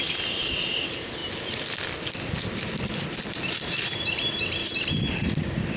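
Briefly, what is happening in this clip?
Dry straw and old asparagus-stalk mulch crackling and rustling as hands push through it, with scattered sharp clicks and a few duller handling thumps. A bird chirps faintly in the background.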